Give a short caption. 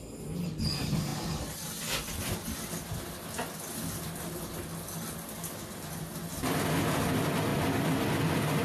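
Water spraying from a Waterpik PowerPulse hand-held shower head.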